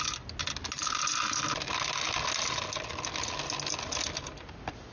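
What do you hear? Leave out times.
Water poured from a jug into a clear plastic cat bowl, trickling and dripping.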